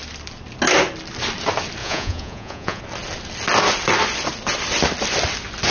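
Plastic packaging crinkling and rustling in irregular bursts, as of grocery bags being handled and unpacked.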